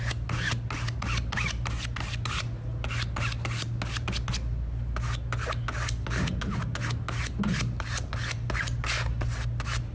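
Flat-edged spreader scraping and dragging Chalk Art paste across a mesh stencil in quick, irregular repeated strokes, with a short pause about four and a half seconds in.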